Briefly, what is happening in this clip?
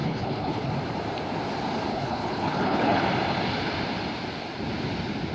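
Gulf of Mexico surf, larger than usual with storm swell from a passing hurricane, breaking and washing up a sandy beach.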